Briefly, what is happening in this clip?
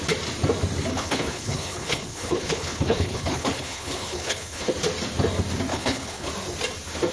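Card hot stamping machine running: a steady mechanical clatter with frequent sharp clicks and knocks as it feeds cards and foil and stamps them.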